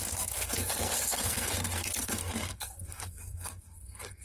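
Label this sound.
frost scraping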